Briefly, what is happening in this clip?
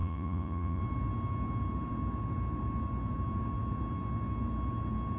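Boeing 737 MAX 9's CFM LEAP-1B turbofan engine at climb thrust after takeoff, heard inside the cabin beside the wing: a steady low roar with a constant high whine above it.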